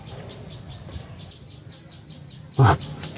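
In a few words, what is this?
chirping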